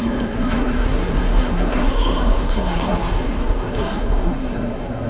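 Schindler passenger lift car travelling between floors, heard from inside the car: a steady low hum from the drive and ride, with a few faint clicks.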